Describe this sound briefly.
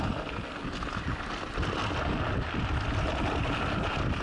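Yeti SB6 full-suspension mountain bike riding fast down a dirt singletrack: wind buffeting the camera microphone over knobby tyres rolling on dirt, with frequent small clicks and rattles from the bike over bumps.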